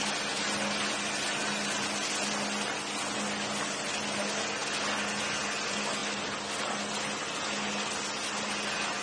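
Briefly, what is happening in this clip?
Horizontal ribbon mixer running: its helical ribbon agitator churns and splashes liquid in the open steel trough, giving a steady rushing noise. Under it the drive motor gives a low hum that swells and fades in a regular beat.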